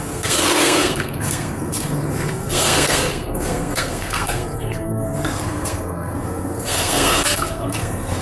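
Handfuls of raw basmati rice dropped into a pan of spiced stock that has just come to a simmer, with watery splashes about four times, the sharpest near the end.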